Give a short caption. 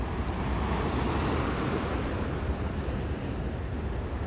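Small sea waves breaking and washing over shoreline boulders, a continuous wash that surges louder several times as waves come in.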